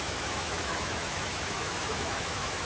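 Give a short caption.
Tall indoor waterfall: a sheet of water falling from a great height in a steady, even rush. Faint voices are heard under it.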